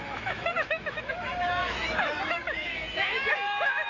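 Several excited women's voices talking and calling out over one another, with a low street rumble underneath that stops about three seconds in.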